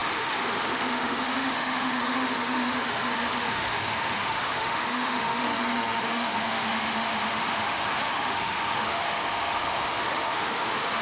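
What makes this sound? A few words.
chainsaw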